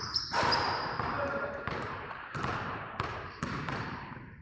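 Repeated sharp thumps with echoing tails, roughly one every half to two-thirds of a second, with brief high squeaks near the start.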